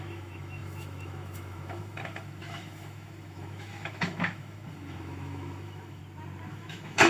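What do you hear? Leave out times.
Diesel engine running with a low, steady hum.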